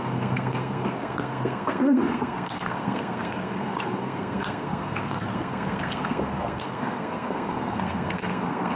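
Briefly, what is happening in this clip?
A person chewing a bite of a soft wrap with the mouth closed: faint, scattered wet clicks from the mouth.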